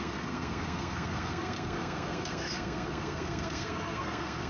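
Masala bun omelette frying in butter in a frying pan, a steady sizzle, with the metal spatula scraping and clinking against the pan a few times past the middle.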